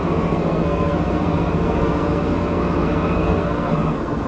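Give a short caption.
Transbus ALX400 Trident double-decker bus heard from inside the saloon, its rear-mounted diesel engine and drivetrain running on the move.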